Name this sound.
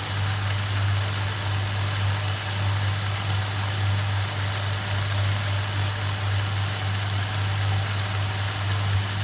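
frying food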